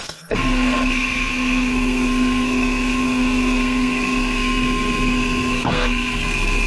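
Cockpit noise of a fuel-cell-electric propeller aircraft low over the runway: a steady hum with a high whine from the electric motor and propeller, coming in abruptly about half a second in. A single sharp knock about six seconds in.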